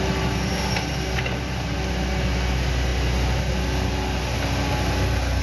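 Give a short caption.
Hitachi Zaxis 110MF excavator's diesel engine running steadily under load while the hydraulics work the boom and bucket, with a few sharp knocks spread through.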